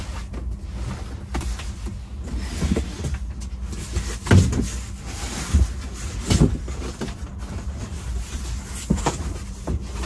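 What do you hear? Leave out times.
Rustling, scraping and knocking of a windshield sunshade panel being handled and fitted inside a van's cab.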